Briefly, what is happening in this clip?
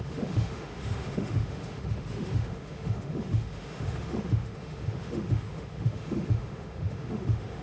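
Heavy thunderstorm: a steady downpour with thunder, and dense, irregular low thumps all the way through.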